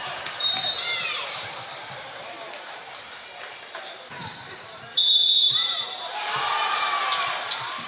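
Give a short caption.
Live basketball game sound in a gym.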